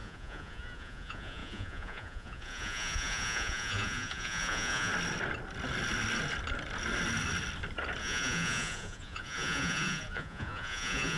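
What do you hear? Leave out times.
Water rushing along the hulls of an Extreme 40 racing catamaran under sail.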